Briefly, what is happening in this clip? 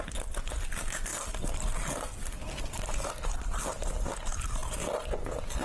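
Crispy fried chicken batter crunching and crackling as it is bitten and chewed close to the microphone, with many sharp crackles in quick succession.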